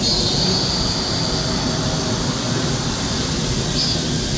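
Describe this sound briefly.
Steady outdoor background noise.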